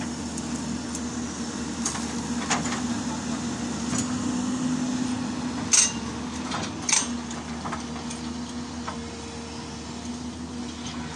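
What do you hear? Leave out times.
Hyundai excavator's diesel engine running steadily with a low hum and a higher tone above it. A few sharp knocks sound through it.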